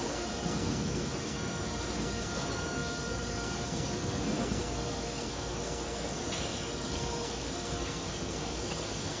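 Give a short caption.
Steady machinery noise in a cheese-processing plant.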